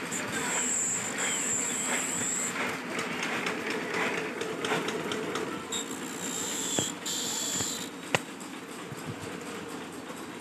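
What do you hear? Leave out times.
Automatic incense-stick (agarbatti) making machines running, a fast rhythmic mechanical clatter over a steady hum.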